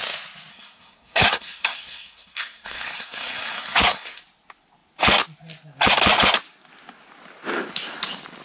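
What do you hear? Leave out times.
Airsoft guns firing.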